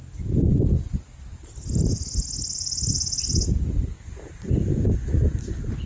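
Wind buffeting the microphone in uneven low gusts, strongest about half a second in and again near the end. About one and a half seconds in, a high, rapidly pulsing trill runs for about two seconds.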